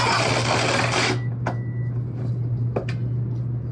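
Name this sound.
hole saw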